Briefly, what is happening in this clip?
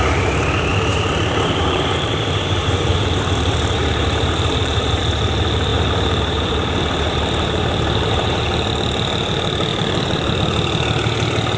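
GE diesel-electric locomotive No. 4005 running past on the adjacent track.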